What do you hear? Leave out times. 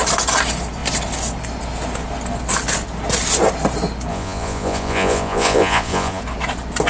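Hands handling a cardboard phone box and its paper inserts.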